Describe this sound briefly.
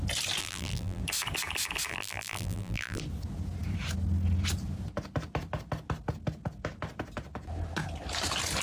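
Makeup powder puff handled and patted with the fingers: rustling scrapes.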